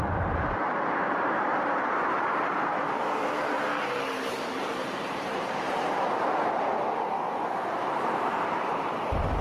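Road traffic noise: the rush of passing cars' tyres and engines, swelling twice. It starts abruptly and cuts off abruptly about a second before the end.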